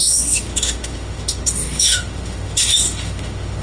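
Countersink bit turned by hand, scraping into a screw hole in a clear Lexan plastic plate: three short scratchy strokes, one with a brief high squeak. It is cutting the countersink a turn or two at a time so the screw head will sit flush.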